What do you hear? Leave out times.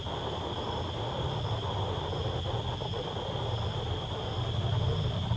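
Insects, likely crickets, chirring in a steady high-pitched tone over a low, wavering background hum.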